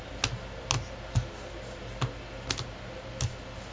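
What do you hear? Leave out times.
Irregular light clicks and taps of rigid plastic card holders being handled and set down on a tabletop, about a dozen in all, over a steady background hum.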